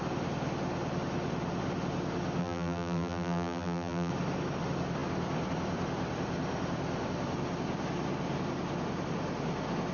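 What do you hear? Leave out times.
Steady drone of a ship's engine-room machinery running: an even low hum under a wide hiss.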